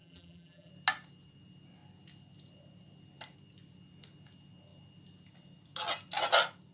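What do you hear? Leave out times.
Metal spoon clinking and scraping against cookware while spooning and spreading minced-meat tomato sauce over lasagne sheets in a glass baking dish. About six short, sharp clinks at irregular intervals over a steady low hum.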